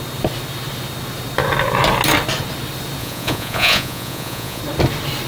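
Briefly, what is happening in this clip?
Small screws and a screwdriver being handled on a hard surface.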